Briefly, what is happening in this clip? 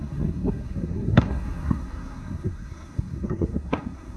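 Fireworks display: aerial shells bursting, with several sharp bangs over a continuous low rumble of overlapping booms.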